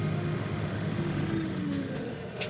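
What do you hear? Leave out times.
Off-road dump truck engine running from inside the cab while the bed is tipped to dump a load of logs, its pitch stepping up and down as it is revved under the hoist's load.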